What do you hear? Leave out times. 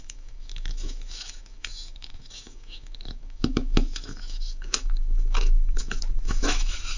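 A sheet of paper being folded and creased by hand on a cutting mat: rustling, crinkling and scraping strokes as the fingers press and run along the folds.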